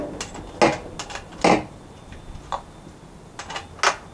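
A few sharp metallic clicks and knocks from the chain and guide bar of a Husqvarna 545 Mark II chainsaw being handled while its chain tension is set, so the chain just touches the underside of the bar. The two loudest clicks come about a second and a half and a second in, with fainter ones later.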